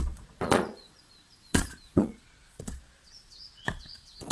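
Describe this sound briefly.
Split firewood logs knocking and clunking together as they are stacked on a woodpile from a wheelbarrow: about a dozen sharp wooden knocks at uneven intervals.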